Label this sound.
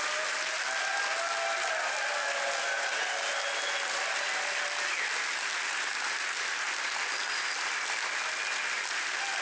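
applause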